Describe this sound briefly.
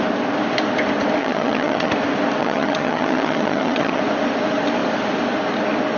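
A steady hum holding a constant tone runs throughout.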